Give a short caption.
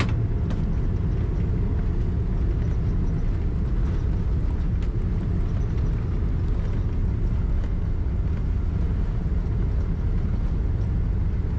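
Steady low rumble of cabin noise inside a Boeing 787-9 Dreamliner, heard from a window seat.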